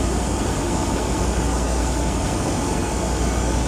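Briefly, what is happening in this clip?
Steady engine-room machinery noise.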